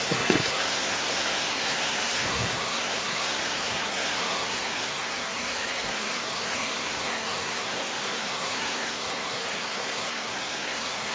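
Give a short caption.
Heavy typhoon rain pouring in a steady hiss, driven by strong wind.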